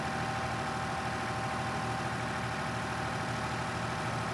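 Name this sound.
backhoe engine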